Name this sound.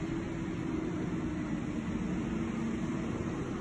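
traffic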